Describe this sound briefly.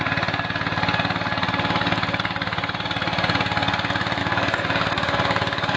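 Walking tractor's single-cylinder diesel engine running steadily as it pulls a mud-leveling board through a flooded paddy on cage wheels.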